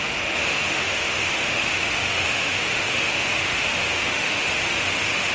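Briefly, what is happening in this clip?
Skewers of meat, shrimp and peppers sizzling on a hot grill: a steady hiss.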